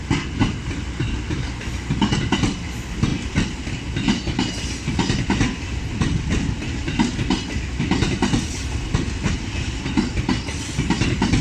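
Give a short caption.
Electric commuter train running past close by, its wheels clicking repeatedly over the rail joints over a steady rumble.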